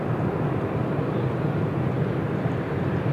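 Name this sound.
jet engine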